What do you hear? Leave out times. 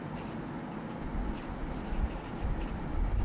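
Marker pen writing on a board: a run of short, faint scratchy strokes as letters are drawn.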